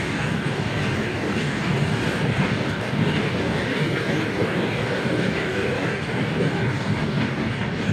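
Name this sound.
train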